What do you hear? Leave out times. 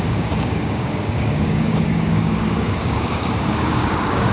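Road traffic.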